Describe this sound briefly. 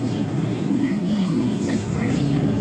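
Small birds chirping on and off over a steady outdoor background, with a few sharp clicks.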